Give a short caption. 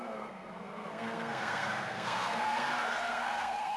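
Car engines revving hard up and down through the gears.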